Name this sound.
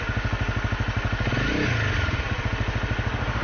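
motorcycle engine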